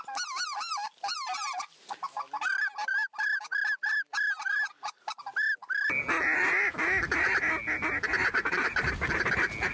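A hunter blowing a Canada goose call: a quick run of honks and clucks, a string of short rising-and-falling notes that speeds up to about four a second. About two-thirds of the way through it gives way abruptly to a dense, overlapping din of goose calling with wind rumble on the microphone.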